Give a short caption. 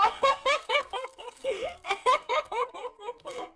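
A woman laughing hard.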